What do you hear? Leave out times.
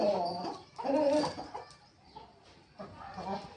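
Aseel chickens clucking and calling in three bursts.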